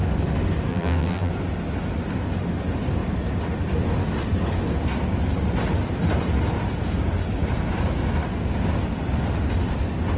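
Steady rumble of a moving vehicle heard from inside the cabin, with scattered light rattles and clacks.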